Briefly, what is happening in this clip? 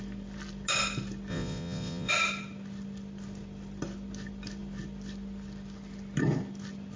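A metal fork clinks against a glass mixing bowl while stirring a moist filling. There are four sharp clinks spaced unevenly, each ringing briefly.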